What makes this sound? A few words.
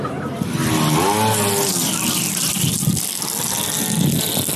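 water tap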